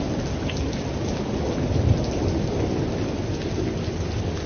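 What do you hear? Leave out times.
Steady rain with thunder rolling.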